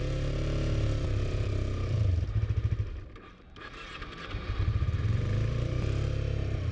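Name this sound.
motorcycle engine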